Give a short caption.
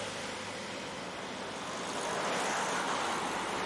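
Road traffic.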